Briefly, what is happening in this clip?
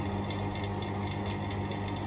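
Steady low hum of a valve vacuum tester's pump drawing vacuum on a valve seat, with a few faint ticks: a leak test of how tightly the valve seals.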